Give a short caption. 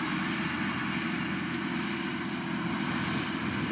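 Belarus MTZ-1221.2 tractor's six-cylinder turbo diesel running steadily under load while pulling a three-bottom reversible plough through the soil.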